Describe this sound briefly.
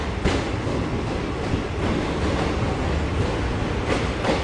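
Netaji Express passenger coaches rolling along a station platform, heard from the coach doorway: a steady rumble with irregular wheel clacks over the rail joints as the train pulls into the station.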